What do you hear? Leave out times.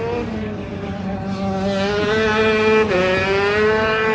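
Maxter 125cc two-stroke KZ shifter kart engine at full throttle as the kart runs past on the circuit.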